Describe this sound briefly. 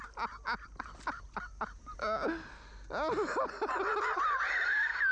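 A man laughing hard: a fast run of short, pitched laughs.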